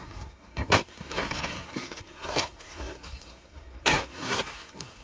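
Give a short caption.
Snow shovel digging into packed snow.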